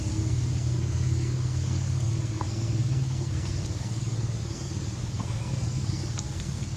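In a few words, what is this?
engine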